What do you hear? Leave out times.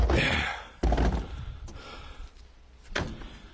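Split seasoned red oak firewood being stacked by hand in a pickup truck bed: pieces of wood knocking against each other.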